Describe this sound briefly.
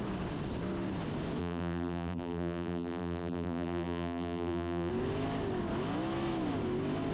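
360 sprint car V8 heard from the cockpit at racing speed on dirt.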